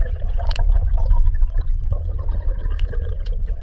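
Stream water heard through a camera held underwater: a muffled low rumble of moving current with scattered clicks and crackles.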